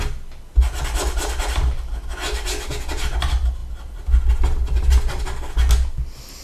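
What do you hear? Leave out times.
Paintbrush scrubbing against the plastic turret top of a model tank, blending dots of oil paint into the surface.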